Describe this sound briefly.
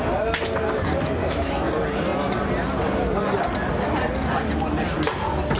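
Indistinct overlapping conversation and chatter of many people in a busy hall, with occasional sharp clicks.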